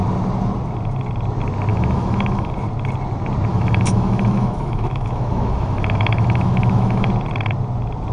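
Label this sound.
truck engine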